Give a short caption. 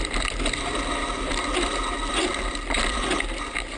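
Mountain bike riding fast down a dirt singletrack: a steady rush of tyres and air.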